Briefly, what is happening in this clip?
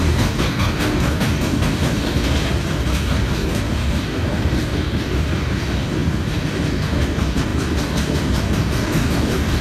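Coal train's freight cars rolling past on steel rails: a steady rumble with wheels clicking over the rail joints again and again.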